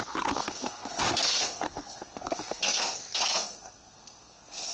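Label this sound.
handling noise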